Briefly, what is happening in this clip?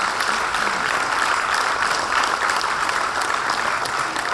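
Audience applauding, the clapping breaking out suddenly and holding steady.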